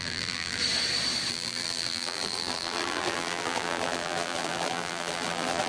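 MiG-29K jet's twin turbofan engines, first a steady high whine on approach, then a louder, even roar from about two and a half seconds in as the fighter touches down on the carrier deck; the roar drops off shortly before the end.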